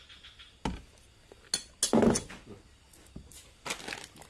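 A few separate sharp clicks and clinks of metal tools and parts being handled and set down, the loudest about two seconds in.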